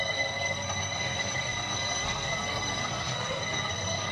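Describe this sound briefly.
Steady drone from a dance piece's soundtrack: a dense, even rumble with several high, held tones laid over it, unchanging in level.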